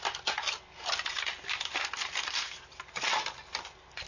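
Blue plastic shrink wrap being cut and peeled off a lithium battery pack, crackling in quick, irregular clicks.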